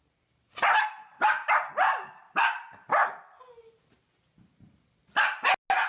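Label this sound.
dog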